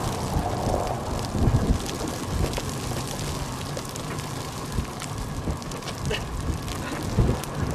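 Steady rain with wind noise, scattered sharp ticks of drops striking close by and a few low thumps of wind buffeting the microphone.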